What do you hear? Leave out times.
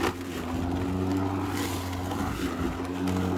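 Makita DLM382 cordless lawn mower, its brushed twin-18 V (36 V) motor and blade whirring steadily while cutting long, overgrown grass. The pitch sags and recovers several times as the motor is loaded by the heavy grass and starts to struggle.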